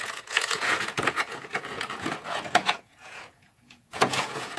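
Product packaging being handled, crinkling and rustling with sharp crackles. It goes in two spells: about three seconds, a short pause, then again briefly near the end.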